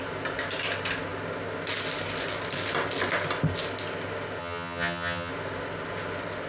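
Scattered clicks, rustling and a single sharp knock of things being handled in a kitchen, busiest in the middle, over a steady low hum.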